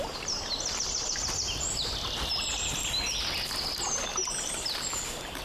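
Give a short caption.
Small songbirds singing: many high, fast trills that step down in pitch, overlapping one another, over a faint background hiss.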